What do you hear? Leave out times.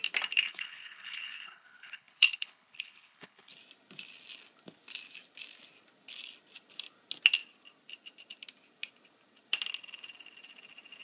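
Plastic bottle cap clattering and skittering on a hardwood floor as a kitten bats at it.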